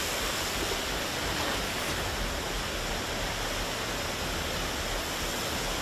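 Steady rushing of a swollen, muddy river in flood.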